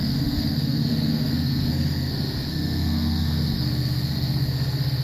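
Muffled, low crowd roar from the stands, swelling through a long breakaway run and easing off near the end.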